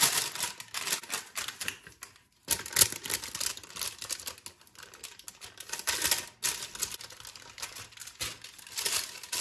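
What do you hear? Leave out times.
Baking paper crinkling and rustling as it is handled over pastry dough in a fluted metal tart pan, with many small clicks and taps.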